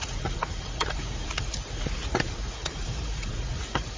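Scattered light clicks and knocks of an old electric motor's metal housing being picked up and handled with a screwdriver, about five in all, the loudest a little past two seconds in.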